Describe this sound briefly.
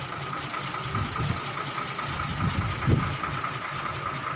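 A heavily loaded twelve-wheel truck's diesel engine idling steadily while the truck stands still.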